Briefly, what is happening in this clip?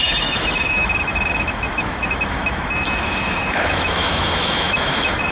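Handheld metal-detecting pinpointer probed into sand, giving a high beeping alert in rapid pulses.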